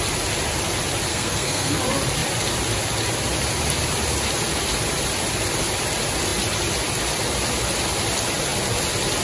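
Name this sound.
rain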